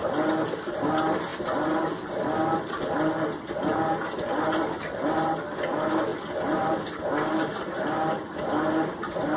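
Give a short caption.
Whirlpool Xpert System Smart Load top-loading washer agitating a load of clothes in water during the wash cycle.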